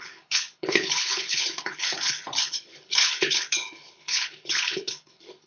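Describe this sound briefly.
Metal kitchen utensils scraping and clinking in rapid, irregular strokes, with a little ringing now and then.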